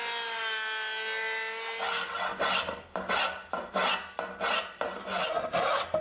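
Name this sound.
wood rasp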